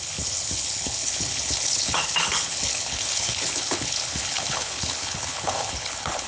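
Kamarkas (butea gum flakes) tipped into hot ghee in a wok: the ghee starts sizzling at once and keeps frying steadily, with scattered sharp pops as the gum froths and puffs up. A spoon stirs it near the end.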